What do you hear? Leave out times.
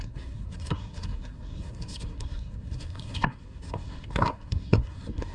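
Kitchen knife slicing the rind off a watermelon and knocking on a plastic cutting board: irregular cuts and taps.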